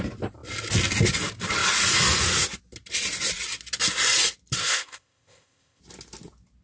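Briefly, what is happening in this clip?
Packaging being rummaged through and handled.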